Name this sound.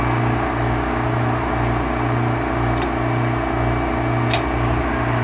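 hum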